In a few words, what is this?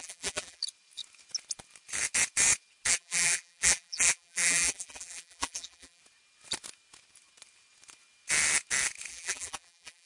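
sewing machine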